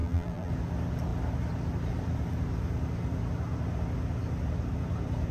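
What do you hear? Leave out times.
Great Western Railway Class 165 diesel multiple unit running at speed, heard from inside the carriage: a loud, steady, even drone with a low hum that holds throughout.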